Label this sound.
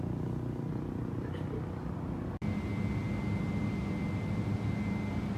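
vehicle engine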